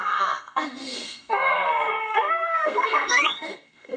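A girl and a woman shrieking and laughing without words after a scare prank, with a sharp rising shriek a little after three seconds.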